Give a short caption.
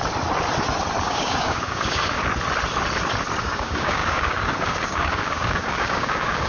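Running noise of a moving train, a steady rush and rumble, with wind buffeting the microphone.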